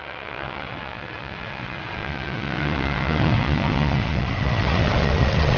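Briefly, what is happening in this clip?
British Airways Airbus A380's four Rolls-Royce Trent 900 turbofans passing low overhead on landing approach: a whistling engine whine that slides down in pitch over a rushing jet roar.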